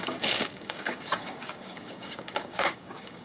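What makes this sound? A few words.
paper packaging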